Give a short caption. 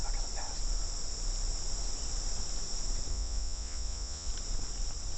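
Steady chorus of insects, a constant high-pitched trill, over a heavy low rumble that rises and falls.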